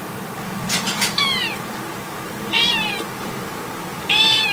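Tabby kitten meowing, faint, three short high meows that each fall in pitch, spaced about a second and a half apart.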